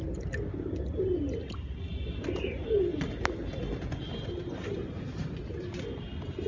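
Domestic pigeons cooing continuously, a run of low, falling coos that overlap one another.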